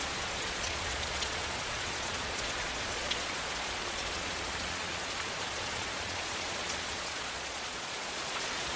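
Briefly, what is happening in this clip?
Steady rain falling, individual drops heard as small clicks in the hiss.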